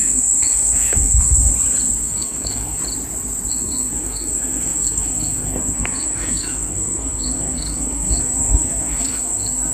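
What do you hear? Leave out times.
Insect chorus.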